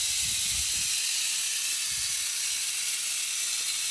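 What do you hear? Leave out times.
Refrigerant hissing out of a 2015 Trane XR14 air conditioner whose compressor terminals have blown.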